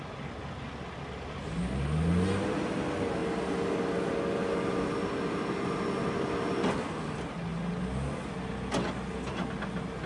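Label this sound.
skid steer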